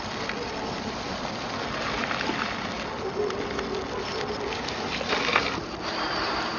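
Steady high-pitched chirring of night insects such as crickets, with a soft patter of earth dropped by hand onto loose soil about five and a half seconds in.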